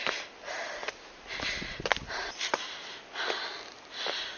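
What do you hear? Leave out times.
A hiker breathing hard while walking.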